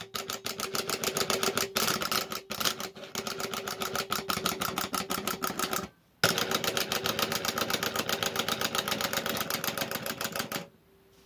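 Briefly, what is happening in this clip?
Small plastic wind-up hopping toy (an eyeball on two feet) running down its spring.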